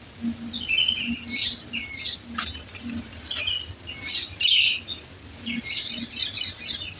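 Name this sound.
bird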